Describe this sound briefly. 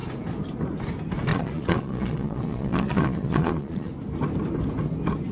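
Miniature railway train running, heard from the carriage just behind the locomotive: a steady rumble of the engine and wheels on the rails.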